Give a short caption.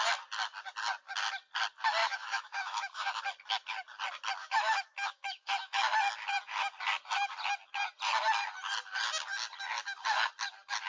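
A flock of greater flamingos calling all together: a dense, continuous chatter of many short, overlapping calls.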